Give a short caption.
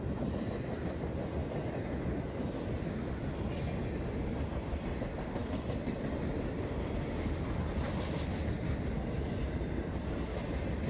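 Freight train's boxcars rolling past close by: a loud, steady rumble of steel wheels on rail, broken again and again by short high wheel squeals and clicks.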